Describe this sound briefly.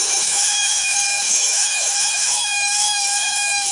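Dremel rotary tool spinning a brush bit with a steady high whine, its pitch dipping now and then as the brush is pressed against a bare die-cast metal toy jet to polish it.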